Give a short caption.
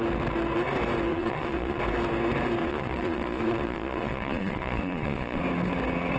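Unlimited hydroplane's turbine engine running at racing speed, heard from inside the cockpit over a steady rush of wind and water.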